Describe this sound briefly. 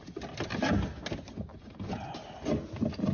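Irregular clicks, knocks and light rattles of engine parts and hoses being handled and fitted back into place while the intake is reassembled.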